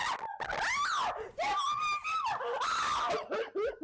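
A woman screaming in distress: several loud, high cries with short breaks between them, as she is being beaten.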